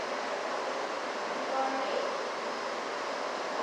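Steady background hiss of an aquarium hall's room noise, with faint distant voices about two seconds in.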